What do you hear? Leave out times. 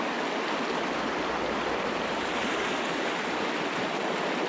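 River water rushing over a shallow riffle: a steady, even rush of running water.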